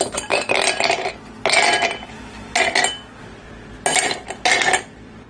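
Dishes and cutlery clinking and clattering in about six short spells, some strikes ringing briefly.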